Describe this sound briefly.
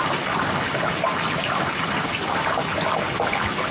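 A cat eating at a bowl.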